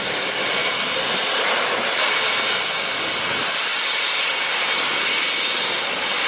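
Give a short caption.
Jet engine of a KAI T-50B trainer running on the ground: a steady loud rush with a thin high-pitched whine held on top.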